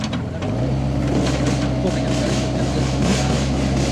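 Excavator's diesel engine running, stepping up to a steady higher note a little under a second in as the bucket pushes on the back of the mired Vauxhall Frontera, with repeated scraping and rubbing rushes from the bucket against the vehicle and mud.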